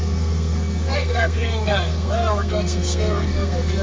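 John Deere 330G compact track loader's diesel engine running steadily, a loud low hum heard from inside the cab. Over it, from about a second in, a small child's high voice babbles briefly.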